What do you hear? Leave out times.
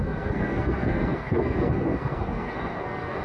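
Container freight train passing close at speed.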